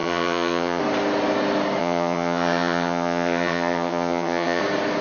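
A steady machine hum made of several held, even tones that do not change.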